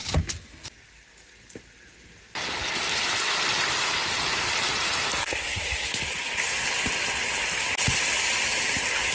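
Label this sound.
knife chopping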